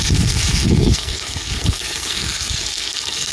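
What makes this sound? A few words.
frying food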